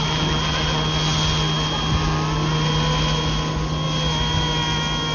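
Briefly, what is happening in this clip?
Battery-powered Eachine E186 RC scale helicopter flying: a steady low rotor hum with a thin, steady high-pitched motor whine over it.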